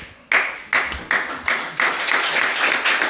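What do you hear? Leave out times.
Hand clapping.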